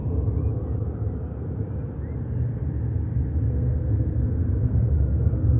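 Steady low rumble with a few faint, short high chirps here and there.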